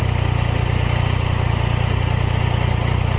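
Triumph Sprint 1050's three-cylinder engine idling steadily, an even low pulse.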